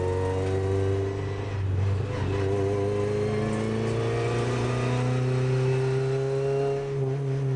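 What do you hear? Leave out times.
Renault Clio Cup race car's engine heard from inside the cabin, running hard throughout. Its pitch rises and falls several times as the car accelerates and slows through slow corners.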